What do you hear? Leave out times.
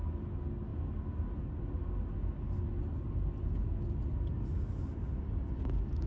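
Car driving at highway speed, heard from inside the cabin: a steady low rumble of tyres and engine.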